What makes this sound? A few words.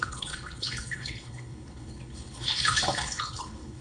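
squeeze tube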